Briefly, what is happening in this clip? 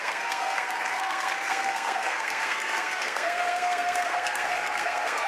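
Theatre audience applauding steadily, with repeated high calls from the crowd rising and falling above the clapping.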